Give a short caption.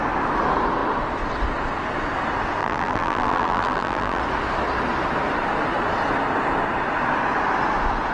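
Airbus A350 XWB's twin Rolls-Royce Trent XWB turbofans making a steady jet roar as the airliner banks overhead in a display flypast.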